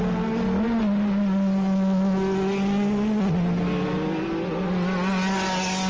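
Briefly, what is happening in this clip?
DTM race cars' 4.0-litre V8 engines passing at speed, loud throughout, with the engine note shifting in pitch a few times.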